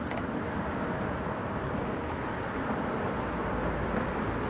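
Steady road traffic noise, an even rush with no distinct events.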